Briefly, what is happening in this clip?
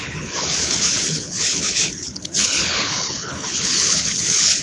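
Dry, crunchy sandy soil squeezed in the hands and poured back out through the fingers.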